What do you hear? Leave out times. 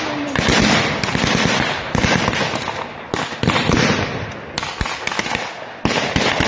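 Staged firefight with blank-firing rifles and automatic weapons: irregular sharp shots, some single and some in rapid bursts, with short lulls between volleys.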